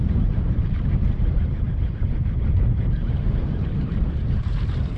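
Wind buffeting the microphone, a steady low rumble that rises and falls slightly.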